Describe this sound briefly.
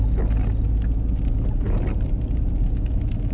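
Steady low rumble of a car driving, heard from inside the cabin: engine and tyre noise on a wet road, with a faint engine hum that drifts a little in pitch.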